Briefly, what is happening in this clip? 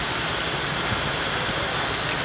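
Steady outdoor background hiss, brightest in the highest pitches, with no distinct events.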